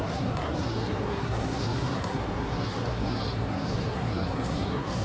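Steady low machine hum, with faint short high-pitched chirps recurring about once or twice a second.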